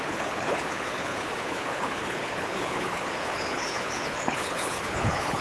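Steady outdoor background hiss, with a few faint short high chirps and a soft low thump about five seconds in.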